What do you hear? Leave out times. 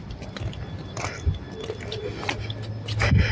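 Footsteps on a paved road.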